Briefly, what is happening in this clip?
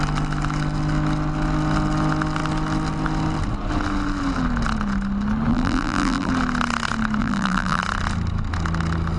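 BMW E36 328i straight-six engine at full throttle on track, heard inside the stripped cabin.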